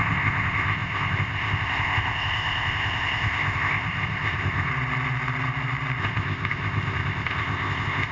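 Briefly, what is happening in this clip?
MikroKopter QuadroKopter XL quadcopter's electric motors and propellers humming steadily, heard from the GoPro mounted on the craft.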